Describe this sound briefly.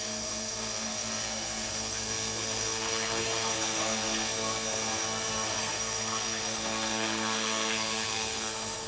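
Align T-Rex 450 Pro electric RC helicopter in flight: a steady whine from its motor and drive gears together with the buzz of the rotor, the pitch shifting slightly as it manoeuvres.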